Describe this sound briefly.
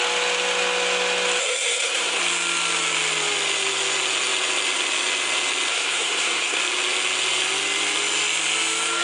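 Angle grinder clamped to a workbench as a homemade milling jig, its abrasive cut-off disc grinding into a steel channel: a loud, steady, hissing grind over the motor's whine. The whine drops in pitch and rises again several times as the steel is pressed into the disc and eased off.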